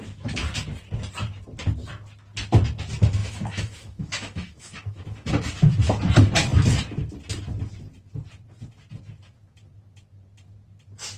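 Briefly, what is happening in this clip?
Two puppies play-fighting.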